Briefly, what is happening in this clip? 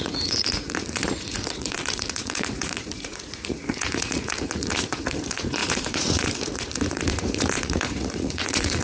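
Burning leopard-print ballet flats crackling and popping in a small open fire, a dense, irregular run of small snaps throughout.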